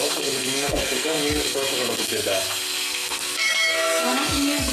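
Masala-coated fish shallow-frying in hot oil on a cast-iron dosa tawa: a steady sizzle, with knocks and scrapes as a steel utensil turns the pieces. About three and a half seconds in, a metallic clang rings out and fades.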